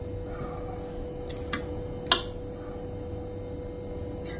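A few light clicks and taps as skewered bread is handled and set down in a stainless steel tray, the loudest about two seconds in, over a faint steady hum.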